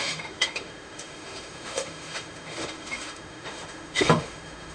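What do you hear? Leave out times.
A Dumeril's monitor lizard lunging for and snatching food off a stone ledge.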